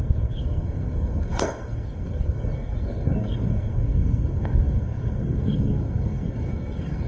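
Golf driver striking a ball off the tee: a single sharp crack about one and a half seconds in, over steady low outdoor background noise.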